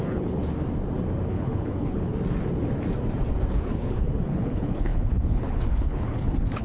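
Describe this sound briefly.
Strong wind buffeting the microphone.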